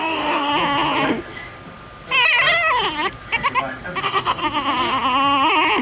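French Bulldog puppy yelling in long, wavering cries to be picked up. One cry comes first, then a pause. About one and a half seconds in comes a louder, higher cry, then a few quick short yelps, then drawn-out wavering cries that stop shortly before the end.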